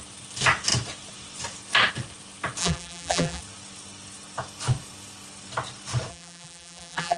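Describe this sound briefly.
Kitchen knife cutting bell peppers on a wooden chopping board.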